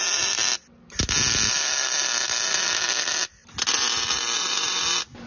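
Wire-feed welder laying beads on a steel rock slider: a steady crackling buzz of the arc in three runs, broken by short pauses about a second in and about three and a half seconds in. The arc stops near the end, leaving a faint low hum.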